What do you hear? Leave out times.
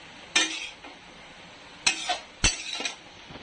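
Metal spatula scraping and knocking on a metal kadhai while soft cooked tomatoes are scooped out and tipped into a steel mixer-grinder jar: about six sharp clinks and scrapes, irregularly spaced.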